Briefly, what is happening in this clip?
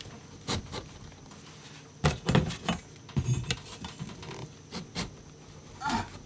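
Flat metal pry bar levering a painted wall panel away from its frame: scattered scrapes, creaks and knocks.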